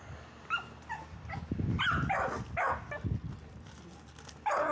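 Pit bull terrier barking in short, sharp barks, about half a dozen, the loudest near the end.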